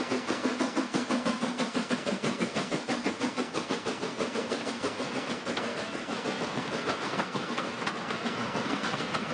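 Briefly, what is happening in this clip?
BR Standard Class 4 4-6-0 steam locomotive No. 75069 passing at speed with a passenger train: a rapid stream of exhaust beats.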